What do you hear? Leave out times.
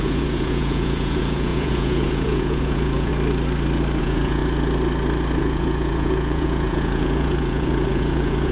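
Drain jetting machine's engine running steadily at a constant speed, with no change in pitch or level.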